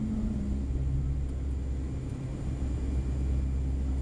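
Boeing 757-300 engines and airflow heard inside the cabin during the climb-out after takeoff: a loud, steady low rumble with a faint hum above it.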